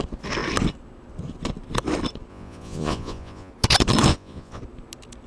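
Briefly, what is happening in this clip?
Irregular metallic scraping and small clinks as a chainmail ring and a tiny flattened-wire rivet are handled on a metal plate, with a few longer scraping stretches between the short clicks, while the rivet is pushed into the ring's punched hole.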